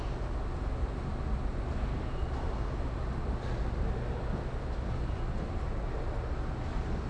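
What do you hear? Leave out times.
Steady low rumble of vehicles, with a few faint clicks.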